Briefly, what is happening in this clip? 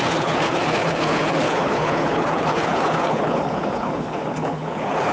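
Thunderstorm wind and heavy rain: a continuous rushing that swells and eases in gusts, with a low steady hum underneath.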